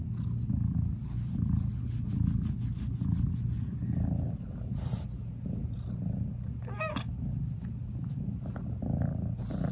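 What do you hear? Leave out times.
Orange-and-white kitten purring steadily, close to the microphone, as it is stroked on a lap.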